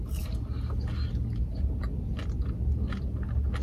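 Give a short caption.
A person chewing food close to the microphone: a string of small wet mouth clicks and smacks, over a steady low hum.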